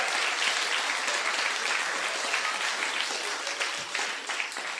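Audience applauding, a dense run of hand claps that dies away near the end.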